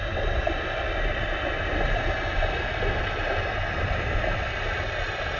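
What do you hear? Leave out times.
Underwater sound recorded through a GoPro Hero3's waterproof housing: a steady muffled rumble with a dense crackle of water, and a faint steady high hum above it.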